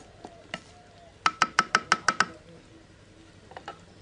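Wooden spatula knocking lightly in an aluminium curry pot, then tapped quickly against the pot about seven times in one second. Each tap rings with a clear metallic tone.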